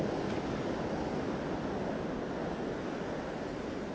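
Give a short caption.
Ocean surf washing on the beach, swelling several times as waves break, with wind rumbling on the microphone.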